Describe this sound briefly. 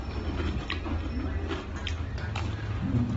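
Crunchy bites and wet chewing of a raw cucumber slice, with small mouth clicks throughout.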